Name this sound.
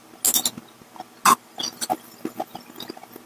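tissue handling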